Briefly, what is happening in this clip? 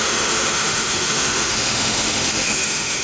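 Jaki JR8700 single-needle industrial lockstitch sewing machine running.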